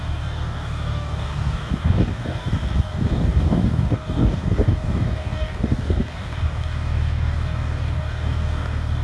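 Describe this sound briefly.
John Deere utility tractor's diesel engine running under load while pulling a disc harrow.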